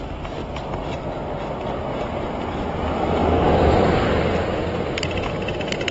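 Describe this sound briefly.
A car approaching and passing a moving bicycle.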